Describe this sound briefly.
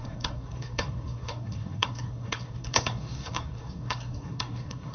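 Antique Girod wall clock's movement ticking steadily.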